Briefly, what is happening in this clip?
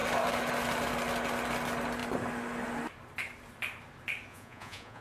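Gold Dust ground fountain firework spraying sparks: a steady hiss with scattered crackles over a steady low hum.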